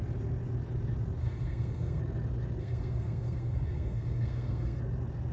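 Steady low background hum. About five seconds in, one short, sharp rising squeal cuts through it and is the loudest sound.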